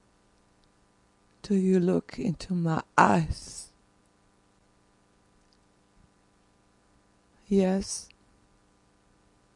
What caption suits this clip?
Sound effects > Human sounds and actions
ONLY VOICE-Everything will be okay - second recording
for totally free.
american, english, female, girl, help, prompt, speak, talk, vocal, woman